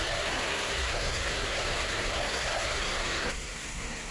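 Steady splashing of a water fountain, with faint voices underneath. About three and a half seconds in, the splashing cuts off abruptly to quieter outdoor sound.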